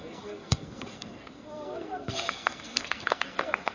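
A football kicked once, a sharp thud about three-quarters of a second in, with distant shouts from players on the pitch. From about halfway through comes a rapid run of quick clicks.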